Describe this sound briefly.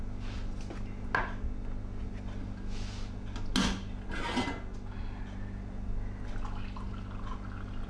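A fork scraping and clinking in a plastic bowl as flour dough is stirred, with scattered knocks of kitchenware, over a low steady hum.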